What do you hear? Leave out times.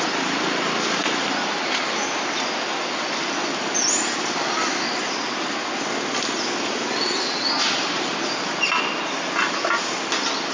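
Outdoor ambience: a steady hiss with a few short high chirps.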